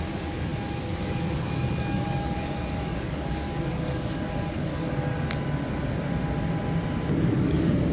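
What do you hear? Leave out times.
Steady whooshing hum of a Boeing 787-8 airliner cabin's air-conditioning and ventilation.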